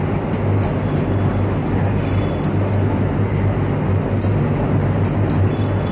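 Kitchen knife cutting a thin rolled sheet of maida dough into diamond-shaped nimki on a stone countertop: faint, irregular short scrapes and ticks as the blade strokes through the dough onto the stone, over a low steady hum.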